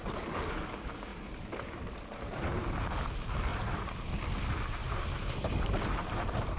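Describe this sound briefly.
Mountain bike ridden fast down a dirt and gravel singletrack: steady wind rumble on the microphone over tyre noise on the loose trail, with frequent knocks and rattles as the bike goes over bumps.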